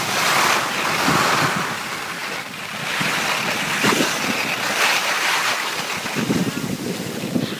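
Wind rushing over the microphone and skis hissing over packed snow, rising and falling in uneven surges.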